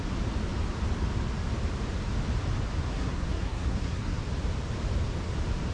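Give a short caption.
An 80-foot cascading waterfall rushing steadily, heard close by as a constant, unbroken noise of falling water.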